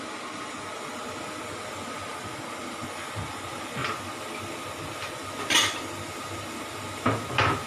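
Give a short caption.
Metal ladle clanking and scraping against a steel wok of frying diced cucumber.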